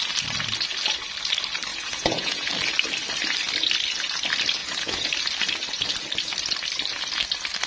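Whole garlic cloves and small shallots sizzling steadily in hot oil in a metal wok, with a fine crackle, being sautéed until soft while a metal spoon stirs them.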